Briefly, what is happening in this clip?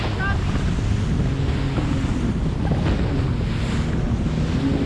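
Sea-Doo personal watercraft running fast over chop: steady wind buffeting the microphone and hissing spray over the engine's hum.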